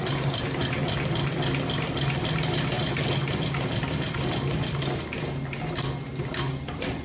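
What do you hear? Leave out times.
Homemade magnet-motor rig running: a steady hum with fast, even clicking from the spinning rotor.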